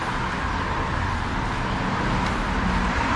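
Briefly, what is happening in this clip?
Steady road traffic noise from cars passing on a city street.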